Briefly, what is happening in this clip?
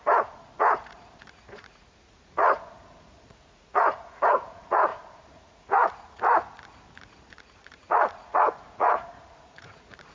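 Hunting dog barking at a squirrel it has treed: twelve sharp barks in short runs of two or three.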